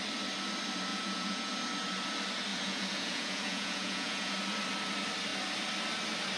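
Neato XV-21 robot vacuum running steadily as it drives across a hardwood floor: a constant noisy hum with a faint high tone.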